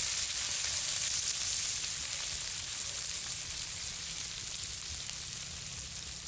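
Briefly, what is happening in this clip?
Sliced onions, curry leaves and green chillies sizzling as they fry in a metal wok over a wood fire.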